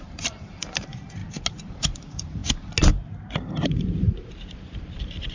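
A bar prising and chipping at lightning-damaged fibreglass on the underside of a boat hull: a run of sharp clicks and taps, with one loud knock about two and a half seconds in, and broken pieces crumbling away just after.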